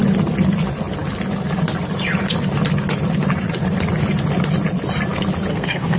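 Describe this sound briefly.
Fish curry of snakehead with cauliflower, potato and tomato simmering in a black karahi, bubbling steadily.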